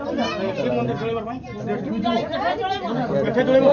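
Several people talking over one another: indistinct chatter of a small gathering.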